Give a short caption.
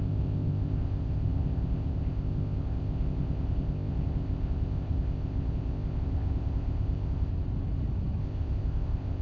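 Cabin noise of a Boeing 747-8's four GEnx-2B turbofan engines at takeoff thrust: a steady low rumble.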